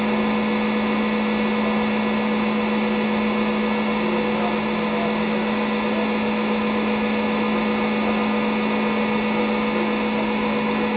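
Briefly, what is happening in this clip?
GMC Holding Corp electromagnetic engine running at a steady speed, belt-driving a large wheel: a steady hum with higher tones above it, its pitch unchanging.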